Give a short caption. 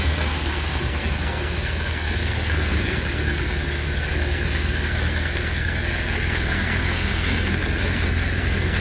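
Belt-driven wheat thresher running steadily: a continuous low hum with a rushing noise over it.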